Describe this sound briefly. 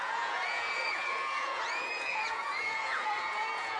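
A crowd of middle-school students cheering and screaming, with many high shrieks overlapping.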